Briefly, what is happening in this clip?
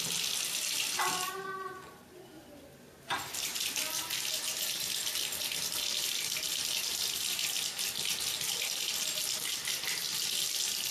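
Infrared sensor faucet running into a ceramic washbasin.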